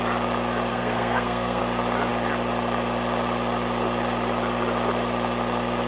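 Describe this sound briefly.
Steady low droning hum under an even rushing noise, an ambient drone soundtrack that holds at one level without rhythm or change.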